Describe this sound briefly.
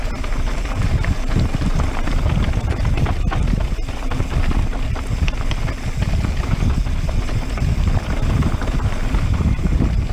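Wind buffeting the microphone of a camera on a moving mountain bike, mixed with tyres rolling over a rocky dirt trail and the bike rattling over bumps.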